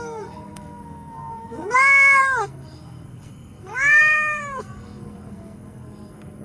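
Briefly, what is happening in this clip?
A cat meowing: three drawn-out meows that rise and fall in pitch.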